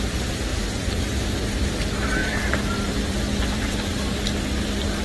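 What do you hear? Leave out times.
Sleet (small ice pellets) falling: a faint, steady hiss with a few light ticks scattered through it.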